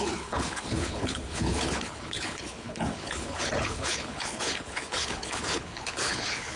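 A person eating braised carp close to the microphone: sucking and smacking at the fish, with an irregular run of short clicks and slurps.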